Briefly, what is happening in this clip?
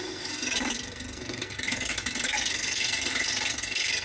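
A turning gouge cutting a spinning wood blank on a wood lathe: a continuous scraping hiss of shavings peeling off, swelling and dipping as the tool bites in and eases off, over the steady low hum of the lathe running.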